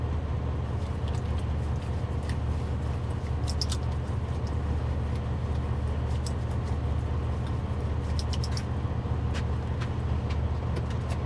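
Steady low drone of a semi truck's diesel engine idling, heard inside the cab. A few light clicks and rattles of small items being handled come over it.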